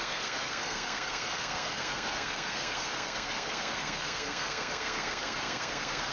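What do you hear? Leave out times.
Steady rain falling, a dense even hiss of drops.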